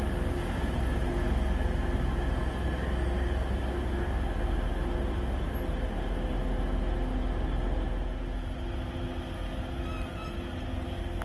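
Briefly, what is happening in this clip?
TransPennine Express Class 185 diesel multiple units running along the platform, their diesel engines giving a steady drone and rumble.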